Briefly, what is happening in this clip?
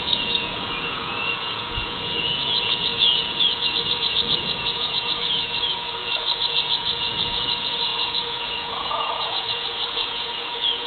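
Dusk forest ambience: a continuous chorus of rapid high chirping and trilling from insects and birds. A faint steady hum lies underneath.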